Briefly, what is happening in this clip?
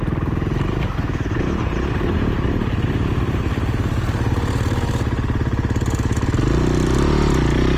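Off-road motorcycle engines running as the bikes ride along, the engine note rising and falling with the throttle.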